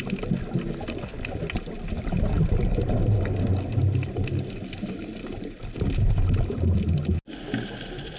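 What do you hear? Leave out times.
Underwater sound recorded through a camera's waterproof housing.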